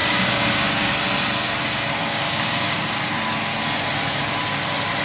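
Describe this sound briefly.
Lägler Hummel drum floor sander running steadily as it sands a plywood subfloor: a motor hum with a high whine and the hiss of the abrasive belt on the wood.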